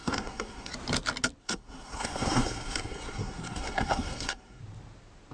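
Car keys jangling and clicking on a key ring, ending in one sharp click about four seconds in.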